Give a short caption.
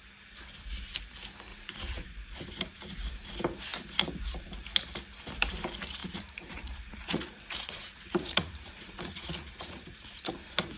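A kitten biting and chewing on leafy flower stems: faint, irregular crunches and clicks, with the leaves rustling as it tugs at them.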